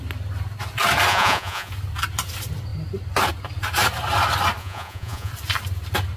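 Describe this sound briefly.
A steel shovel scraping and scooping through a dry mix of gravel, sand and cement, turning it by hand for concrete.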